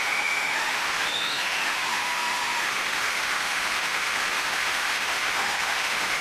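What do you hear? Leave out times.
Studio audience applauding steadily.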